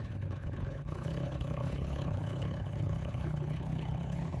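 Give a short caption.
ATV engines running at a steady drone while riding, held at a fairly constant throttle.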